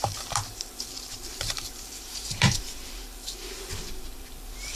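Scoop clicking and tapping against the mold and mixing bowl as damp shower-steamer mix is scooped and packed into a mold: a few sharp clicks, the loudest about half a second and two and a half seconds in, with a soft rustle of the mixture near the end.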